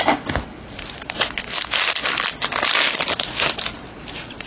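Hockey trading cards being flipped and slid against one another in the hands, a dense run of crackling and clicking that is busiest through the middle.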